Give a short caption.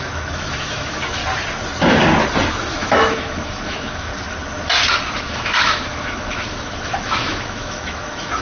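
Dishes and cutlery clinking and clattering irregularly as they are washed by hand in a kitchen sink.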